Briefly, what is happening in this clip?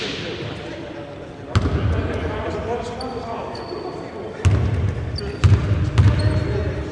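A basketball bouncing on a hardwood court at irregular intervals, with players' calls echoing in a large, near-empty arena. There are a few short high squeaks.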